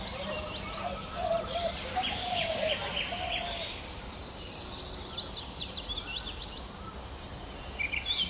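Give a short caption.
Wild birds chirping and calling in repeated short bursts, over a steady low background hum.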